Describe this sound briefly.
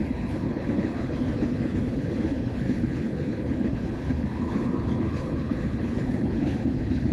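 Norfolk Southern mixed manifest freight train's tank cars and covered hoppers rolling past, steel wheels running on the rail with a steady, unbroken rumble.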